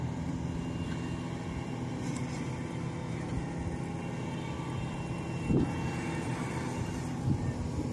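Kubota DC-105 rice combine harvester's diesel engine running steadily as the tracked machine drives off across a harvested paddy, with two brief low thumps about five and a half and seven seconds in.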